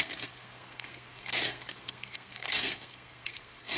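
A fire steel (ferrocerium rod) scraped hard with a striker four times, about a second and a quarter apart. Each stroke is a short, harsh rasp that throws sparks onto dry grass tinder.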